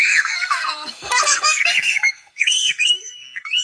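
Young child laughing and squealing in several high-pitched bursts.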